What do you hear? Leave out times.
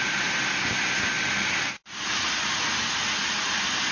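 Steady din of running sawmill machinery, with a constant high whine over a hissing noise.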